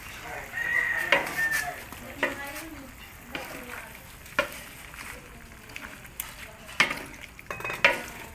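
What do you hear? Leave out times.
Wooden spatula scraping and knocking against an aluminium wok while stirring pork pieces as they fry with a light sizzle.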